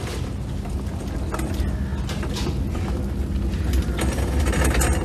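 Plastic shopping cart rolling along a store's hard floor: a steady low rumble with scattered light rattles and clicks, over a faint hum of store ambience.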